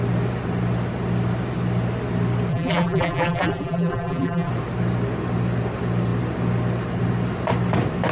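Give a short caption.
Steady low hum of a rolled-ice-cream machine's cold-plate refrigeration unit running. Over it come several short clusters of crisp crackling clicks from a cardboard snack box being handled and opened.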